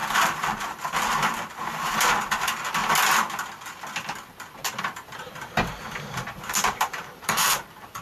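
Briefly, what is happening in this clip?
A thin weaving strip rustling and scraping as it is pulled in and out between the willow stakes of a wicker basket, with irregular light clicks and creaks of the rods. The strip is fresh and supple, so it bends without breaking.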